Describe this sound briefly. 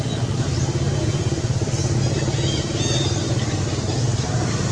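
Steady low rumble of a motor vehicle engine running nearby, with a few faint short high-pitched chirps and squeaks over it.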